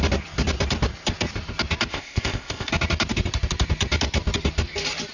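Hammer striking the steel petals of a metal rose held in a bench vise: a fast run of sharp metal-on-metal blows, several a second, with a brief pause about two seconds in.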